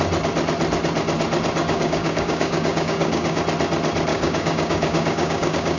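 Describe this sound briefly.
CNY E900 computerized embroidery machine stitching a design: a fast, even clatter of needle strokes over a steady motor hum.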